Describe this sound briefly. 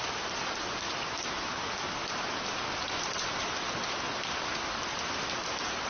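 Steady, even rain falling, with scattered individual drop ticks over the hiss.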